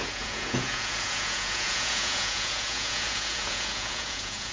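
Water poured from a measuring jug into a hot stainless steel pan of fried pork ribs and sauce, giving a steady hiss that swells a little midway and eases toward the end.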